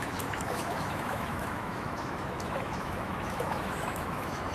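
Steady hiss of running floodwater, with a few faint scattered ticks.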